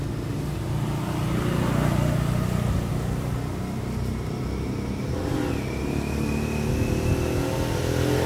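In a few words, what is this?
vehicle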